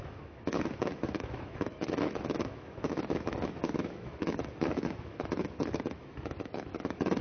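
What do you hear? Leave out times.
Fireworks going off: a dense run of rapid pops and crackles.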